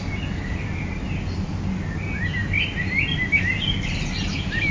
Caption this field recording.
Early Morning singing Birds on a camping ground in Lazise, Italy.